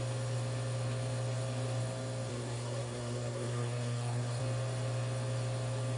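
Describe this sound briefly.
Steady low hum of a running freezer's compressor, with a few faint clicks from handling the phone.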